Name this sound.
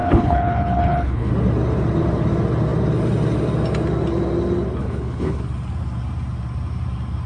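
level crossing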